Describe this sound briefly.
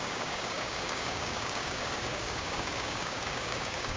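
Recorded rain-sound track: steady, even rain falling on a surface, with occasional faint drop ticks.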